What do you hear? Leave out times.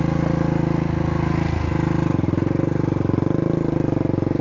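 Motorcycle engine running under load as the bike is ridden off-road, loud and steady.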